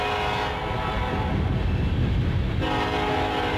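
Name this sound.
train horn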